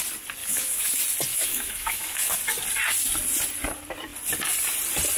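Footsteps on a dry, overgrown trail, with irregular crackling and brushing as the walkers push through dry grass, twigs and leaves.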